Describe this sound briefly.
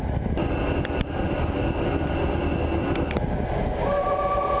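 CNC mill-turn machine turning a steel crankshaft blank with a carbide insert: a dense, steady mechanical rumble of the cut.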